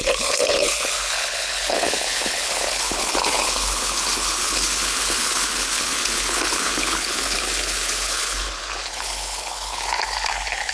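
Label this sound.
eating sounds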